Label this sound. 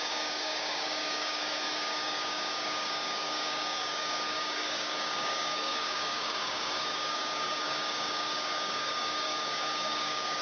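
hair dryer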